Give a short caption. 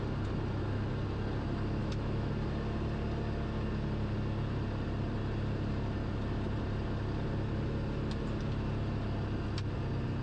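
Polaris RZR 570 side-by-side's single-cylinder engine running steadily under way.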